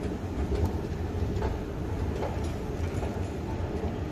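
Steady low mechanical rumble with a few faint, irregular clicks, the machinery sound of a deep underground railway station, from its escalators or a train.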